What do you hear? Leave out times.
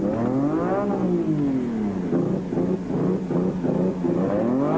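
Lotus Formula One car's Renault turbo V6 engine revved repeatedly in the pits.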